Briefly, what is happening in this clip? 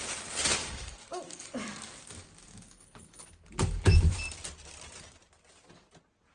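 Plastic carrier bag rustling as it is picked up and carried.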